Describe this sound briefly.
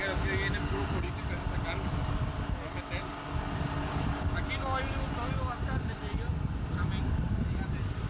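Wind buffeting the microphone on a moving motorboat, with the boat's engine humming steadily underneath and indistinct voices now and then.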